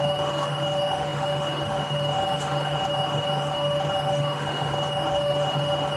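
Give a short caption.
Steady electrical hum with several constant high-pitched tones over it, picked up by an open video-call microphone. Faint scattered ticks come through now and then.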